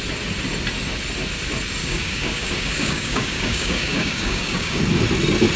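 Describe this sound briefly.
The 1892-built rack steam locomotive 97.208 with a short train of ore and goods wagons passing close, growing louder as it nears.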